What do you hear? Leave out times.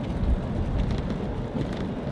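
Steady noise of an open-sided cart rolling over asphalt, with a few sharp knocks along the way.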